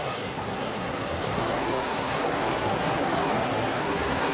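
Ocean surf washing on a rocky shore: a steady rush that grows a little louder after about a second.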